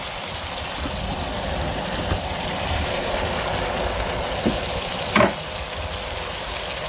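Spiced curry base of onion, tomato and curry powder with water added, sizzling in a pot over a burner: a steady frying hiss, broken by a couple of short knocks about halfway and near the end.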